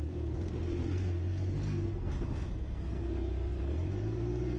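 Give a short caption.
Daihatsu Mira rollover car's engine heard from on board, revs rising and falling a few times at low speed.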